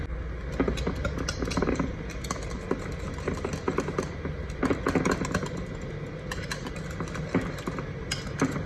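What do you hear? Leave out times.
Hand beater mixing custard and cream in a bowl: irregular clinking and tapping of the metal beater against the bowl.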